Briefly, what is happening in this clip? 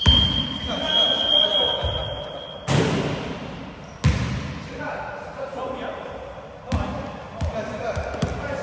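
A basketball bouncing on a hardwood gym floor, with sharp thuds echoing in a large hall, and players' voices calling out.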